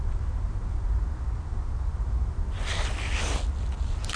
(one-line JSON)
{"title": "tree crown poems, Piramida - white fog, full moon", "date": "2013-12-18 20:13:00", "description": "variation from trieste notebook ... fragment from one hour reading performance Secret listening to Eurydice 11", "latitude": "46.57", "longitude": "15.65", "altitude": "373", "timezone": "Europe/Ljubljana"}